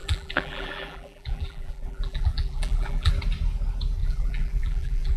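Typing on a computer keyboard: irregular keystrokes in quick succession.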